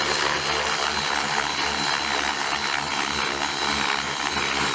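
Align T-Rex 600E electric RC helicopter flying a low, fast pass: a steady high whine from the motor and gears over the noise of the main rotor blades.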